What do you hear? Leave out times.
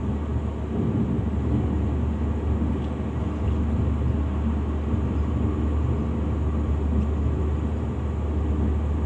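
Steady low engine drone throughout.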